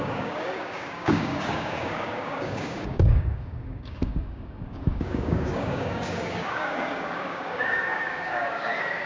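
A 5 lb hex dumbbell dropped onto a smartphone lying on a rubber gym mat, landing with a single heavy thud about three seconds in, after a lighter knock.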